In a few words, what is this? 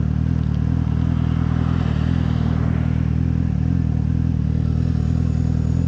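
fire engine siren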